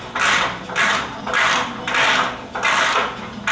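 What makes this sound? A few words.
ratchet wrench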